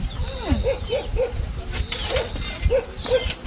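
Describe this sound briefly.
Large knife chopping leafy greens on a tarp laid over dirt: a run of dull, irregular thuds with an occasional sharper knock. Short repeated animal calls and high bird chirps sound over it.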